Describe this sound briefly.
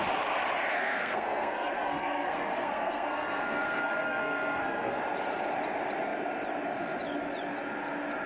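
Jet airliner engines throughout.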